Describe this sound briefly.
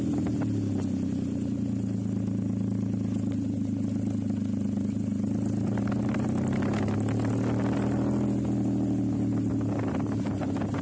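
Suzuki DA63's small three-cylinder engine running through an aftermarket SC-Project exhaust, heard close at the tip and being revved from idle.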